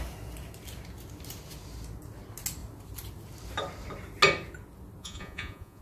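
A few light metallic clicks and taps as a bolt is fed by hand into a Land Rover Series brake back plate, with the sharpest click about three-quarters of the way through.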